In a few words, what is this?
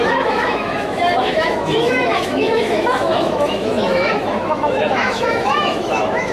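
children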